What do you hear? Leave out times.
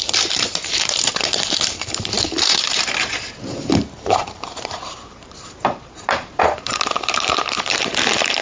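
Crinkly wrapping of a surprise egg being torn and crumpled open by hand.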